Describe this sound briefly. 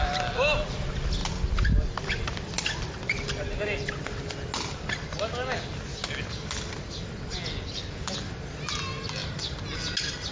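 A takraw ball being kicked back and forth in play.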